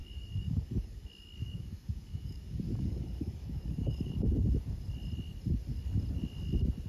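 Crickets calling at night: short high chirps repeated about once a second, over an irregular low rumble that is loudest about halfway through.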